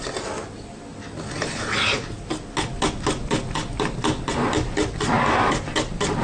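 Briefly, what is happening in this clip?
A kitchen utensil scraping and clicking against a bowl or board.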